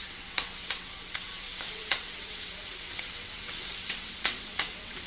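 Kothu parotta being chopped on a hot flat griddle: a metal blade strikes the griddle in about six sharp clanks at uneven intervals, the loudest about two and four and a half seconds in. Steady sizzling of the frying food runs underneath.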